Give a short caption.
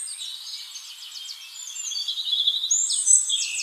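Nature recording of songbirds singing, with high chirps and fast trills in repeated phrases.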